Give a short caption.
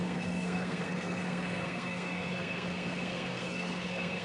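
Ryobi sheet-fed offset printing press running steadily while applying a varnish coat.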